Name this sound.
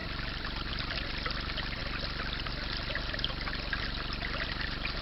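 creek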